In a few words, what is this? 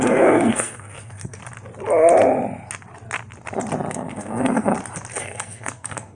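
child's voice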